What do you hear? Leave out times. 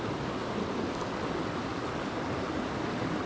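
A small, clear mountain creek flowing and riffling over rocks: a steady rush of running water.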